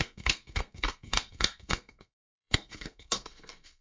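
A deck of oracle cards shuffled by hand: a run of crisp clicks about four a second, a short pause a little over two seconds in, then a few more clicks and a softer rustle of cards.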